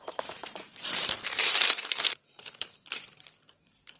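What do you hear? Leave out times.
Pens and pencils being handled: plastic pens clicking and clattering against each other in a pen cup, and pencils rattling in a plastic pencil box.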